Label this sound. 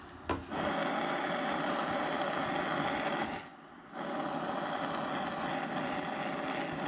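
butane torch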